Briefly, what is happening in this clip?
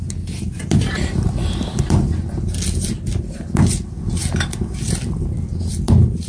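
Irregular clinks and knocks of cooking pots, dishes and utensils being handled, with a handful of sharper strikes among them.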